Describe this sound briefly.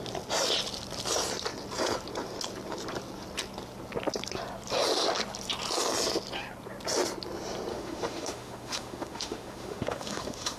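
Close-miked eating of saucy braised ribs: irregular wet bites, tearing of meat from the bone, and sticky chewing and lip smacks.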